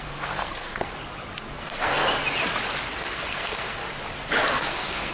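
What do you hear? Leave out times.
Asian elephant wading in a shallow muddy waterhole, faint sloshing and splashing of water.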